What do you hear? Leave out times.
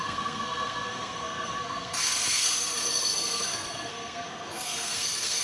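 Metra Electric bilevel electric multiple-unit train pulling out and running away down the track.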